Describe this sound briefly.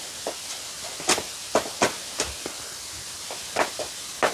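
Knife blade ticking and scraping against the metal wall of a round cake pan as it is run around the edge to loosen a baked pie: about a dozen faint, sharp clicks at irregular intervals.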